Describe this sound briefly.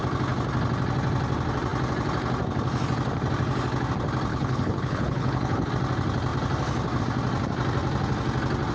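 Small fishing boat's engine running steadily under way, a constant low hum that holds the same pitch and level throughout.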